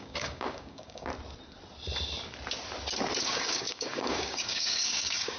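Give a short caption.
Handheld blower driving air into a wood-and-charcoal fire pit, a steady rush of air over dense crackling as sparks fly, to revive a weakened fire.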